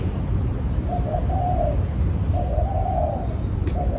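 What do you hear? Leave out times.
Spotted dove cooing.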